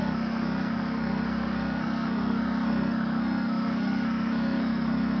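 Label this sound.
tank engine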